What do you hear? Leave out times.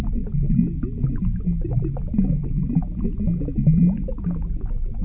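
Muffled, low underwater rumble picked up by a submerged camera, with indistinct wavering low tones and nothing above the low range.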